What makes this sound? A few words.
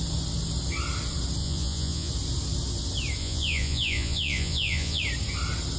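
bird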